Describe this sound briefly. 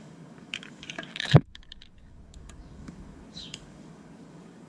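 Small birds chirping in the background.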